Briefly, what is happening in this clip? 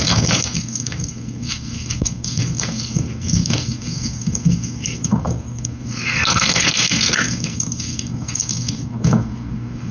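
Glitter-coated block of floral foam being crushed by hand.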